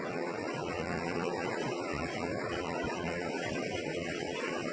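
A car driving through a flooded street, with a steady rush of water churned up by the tyres.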